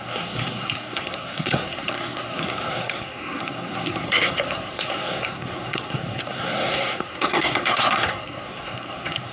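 Metal chopsticks and spoons tapping and scraping on a cast-iron pot-lid griddle, in scattered faint clicks, with a louder run of clicks about seven and a half seconds in.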